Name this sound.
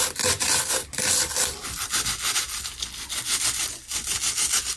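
knife chopping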